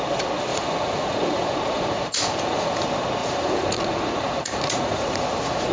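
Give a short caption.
Side cutters snipping plastic model-kit parts off the sprue: five sharp snips.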